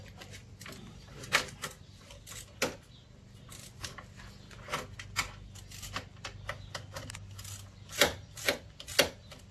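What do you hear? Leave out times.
Hand ratchet clicking in irregular runs of sharp clicks as threadlocked brake-assembly bolts are run in.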